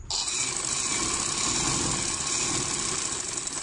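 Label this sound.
sewing machine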